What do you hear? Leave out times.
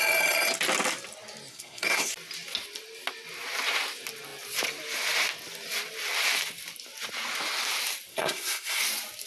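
Hot embers and ash being scraped out of a wood-fired brick oven.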